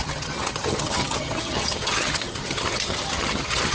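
Large clear plastic bags of chips crinkling and rustling as they are handled and moved, with irregular crackles.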